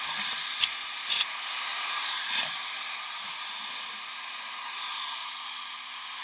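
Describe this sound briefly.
Bicycle tyres hissing steadily on a wet road while riding in the rain, with a few short, sharp clicks along the way.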